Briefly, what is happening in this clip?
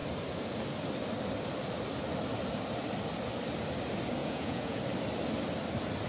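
River rapids rushing over low rock ledges of a short waterfall.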